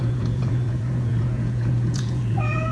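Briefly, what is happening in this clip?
A cat meows.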